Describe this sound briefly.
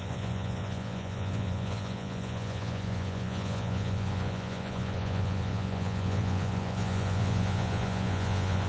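Kubota DC-70 combine harvester running steadily with its diesel engine and threshing machinery as it cuts rice, a deep even hum that grows gradually louder as the machine comes closer.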